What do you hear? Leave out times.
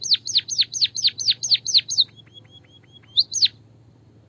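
White-headed munia giving scattered single high chirps.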